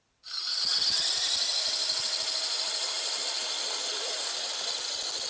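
Remote-control car's motor running, played back through two iPads' small speakers at once, so it sounds thin with no bass. It starts suddenly about half a second in and then holds steady and loud.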